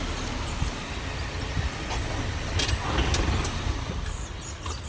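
Volvo S60 sedan pulling up close and stopping, its engine running at idle, with a few light clicks about three seconds in.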